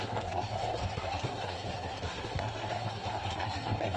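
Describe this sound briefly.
Fishing boat's engine running steadily, a constant low drone with a mid-pitched hum over it.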